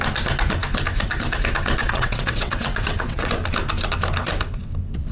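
Oracle card deck being shuffled by hand, the cards clicking rapidly at about ten a second. The shuffling stops nearly four and a half seconds in, leaving a few scattered clicks.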